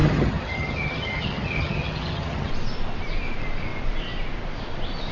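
Rural outdoor ambience with small birds chirping, many short calls scattered over a steady hiss of background noise. A low wind rumble on the microphone stops about half a second in.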